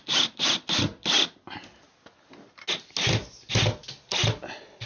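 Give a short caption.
A power drill driving screws into drywall.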